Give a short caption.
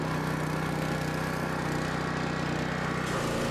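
Predator 212cc single-cylinder gas engine of a pressure washer running steadily under load, with the high-pressure water jet from the wand hissing over it. The engine runs as a sound machine again now that the old gas has been cleaned out of its carburetor bowl.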